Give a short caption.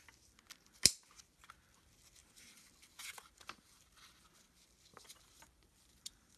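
Nylon webbing of an Ozark Trail utility wagon's tailgate strap being worked through its plastic buckle, with the wagon's fabric rustling under the hands and scattered small clicks.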